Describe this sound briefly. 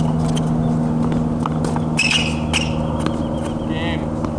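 Sharp hits of a tennis racket on the ball on an outdoor hard court.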